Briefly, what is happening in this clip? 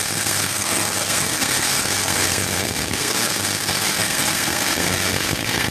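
Welding arc from a KUKA robot's torch running a weld on a steel truss.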